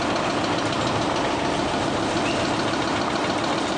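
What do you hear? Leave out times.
Hydraulic demolition excavators working a rubble heap. Their diesel engines run steadily under load, and several whining tones drift slowly up and down in pitch. Broken concrete and steel rebar clatter and crunch against the buckets throughout.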